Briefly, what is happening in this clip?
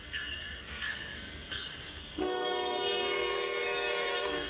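Horn of a Norfolk Southern GE Dash 9-44CW freight locomotive blowing for a grade crossing.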